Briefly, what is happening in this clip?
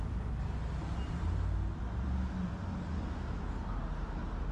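Street traffic.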